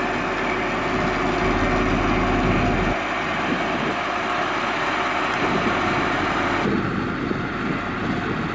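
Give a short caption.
Diesel engines of a motor grader and a single-drum road roller running under load, a steady heavy drone whose pitch shifts as the machines work. The sound changes abruptly several times.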